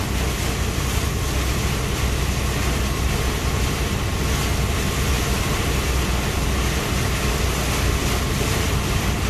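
Heavy downpour pelting the windshield and cab of a moving truck, a steady loud hiss over the low, even drone of the truck's engine and tyres on the wet road.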